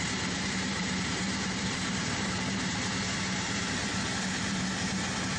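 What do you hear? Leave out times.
Drum wood chipper running steadily with no wood being fed, a loud even hum with a strong low tone and no chipping impacts.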